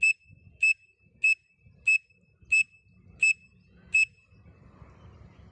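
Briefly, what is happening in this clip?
Pen cap blown as a whistle to imitate a grey francolin (teetar) call.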